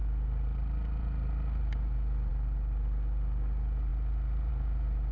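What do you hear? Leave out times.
Motorcycle running at steady road speed, its engine steady under a heavy constant rumble of wind on the bike-mounted microphone.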